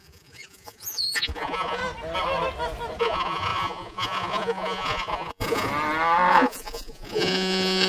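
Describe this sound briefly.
A string of different animal calls cut one after another: a series of strong calls and whistling chirps.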